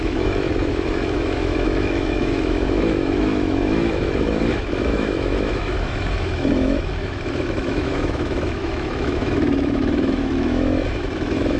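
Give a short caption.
Off-road dirt bike engine running hard during a cross-country race, heard close up from the handlebars, its revs rising and falling continually as the rider works the throttle, with a couple of brief drops.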